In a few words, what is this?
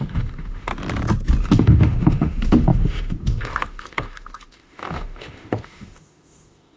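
kayak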